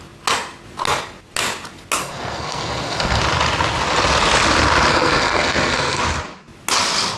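A run of five sharp plastic clicks about half a second apart as LEGO train track pieces are set down, then a LEGO train running along the track, its noise swelling and fading over about four seconds. Two more clicks follow near the end.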